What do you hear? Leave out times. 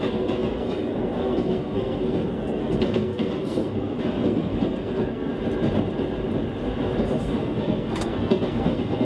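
Cabin running noise of a JR Kyushu 787-series electric express train at speed: a steady rumble with scattered light clicks from the wheels on the track.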